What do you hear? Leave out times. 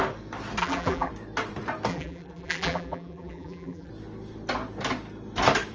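Raw seasoned chicken pieces being laid one by one into a thin disposable aluminium foil pan: a scattering of short crinkles and taps of the foil, in two clusters, over a steady low hum.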